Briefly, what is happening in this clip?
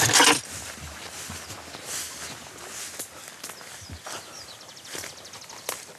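Footsteps of people walking through heather and dry grass, with faint rustling and scattered light snaps.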